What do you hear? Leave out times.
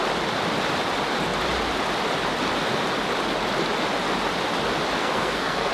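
Shallow stream running steadily over stones.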